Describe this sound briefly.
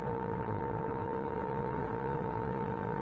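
Kuhn GMD 800 disc mower cutting hay, its discs running at speed with a steady whine, over the low, unbroken rumble of the tractor pulling it.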